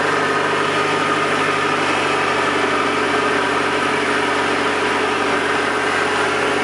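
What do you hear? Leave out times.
Vehicle engine running steadily, heard from inside the cab.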